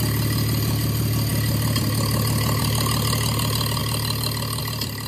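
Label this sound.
car engine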